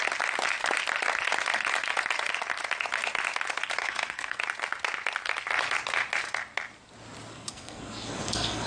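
Audience applause: many hands clapping in a dense patter that cuts off suddenly about six and a half seconds in.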